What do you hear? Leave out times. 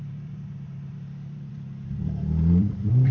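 BMW's engine revving hard, its pitch swinging up and down again and again, while the driven tyres spin and squeal in a smoky burnout.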